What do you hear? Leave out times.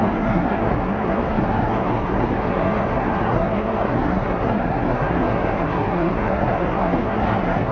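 Steady cabin noise inside a Boeing 777-300ER airliner: an even, unbroken rush of air and engine noise, with a few faint clicks late on.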